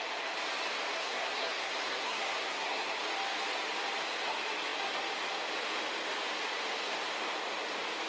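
Three-car KiHa 40-series diesel railcar train rolling steadily into the station: an even, unbroken noise of wheels on rail and diesel engines, with faint brief squeaks now and then.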